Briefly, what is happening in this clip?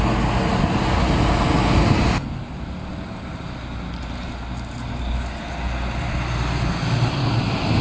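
Road traffic with heavy diesel trucks and cars passing, the trucks' engines making a loud low rumble for the first part. After a sudden cut, quieter traffic with tyres hissing on wet pavement.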